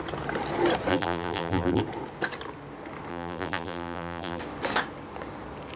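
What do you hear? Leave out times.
Handling noise from a children's tricycle being assembled: the plastic and metal front wheel and fork scraping and knocking against the frame as they are fitted together, with several sharper knocks along the way.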